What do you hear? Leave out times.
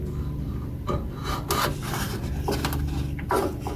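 A small stack of sticky notes rubbed and pushed into a narrow gap under a gantry rail, gauging the gap for a paper shim: faint scraping with scattered small clicks and rustles.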